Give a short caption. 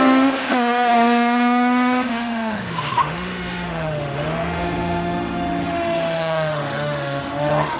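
Opel Corsa's C20XE 2.0-litre 16-valve four-cylinder engine at full throttle in a sprint run: revs climb and fall several times, with sharp drops as it shifts gears and lifts for corners.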